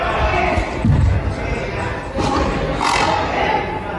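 Frontenis rally, echoing in the fronton hall: the hard rubber ball is hit, with a dull thud about a second in and a sharp crack about three seconds in.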